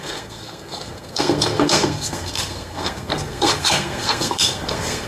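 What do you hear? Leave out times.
Metal rip fence of a Bosch GTS 254 table saw being fitted onto the table's rail and pushed into place.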